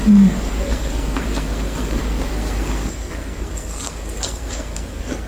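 A person chewing roast turkey meat close to the microphone, with faint moist mouth clicks that grow more frequent in the second half as she takes another bite. A short low hum comes just after the start.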